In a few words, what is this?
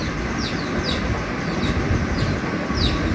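rooster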